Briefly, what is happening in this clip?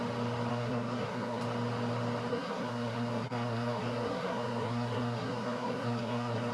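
Steady low electrical hum in a quiet room.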